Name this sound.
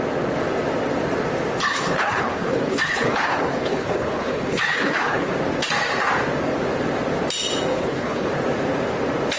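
power hammer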